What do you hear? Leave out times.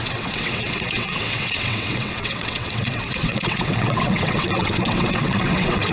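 Scuba regulator breathing heard underwater.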